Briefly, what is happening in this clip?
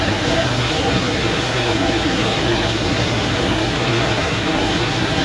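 JLSD1500 sawdust machine and its conveyors running: a loud, steady mechanical drone with a constant hum.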